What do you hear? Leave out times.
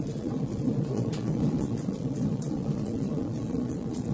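Wood fire burning in a fireplace: a steady low rush from the flames with irregular sharp crackles and pops from the burning logs.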